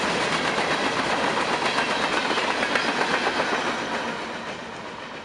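Freight train's open-top hopper cars rolling past, wheels clacking over the rail joints. The sound falls away from about four seconds in as the last car clears.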